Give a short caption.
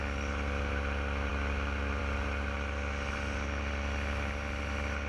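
Powered paraglider's paramotor engine and propeller running steadily in flight.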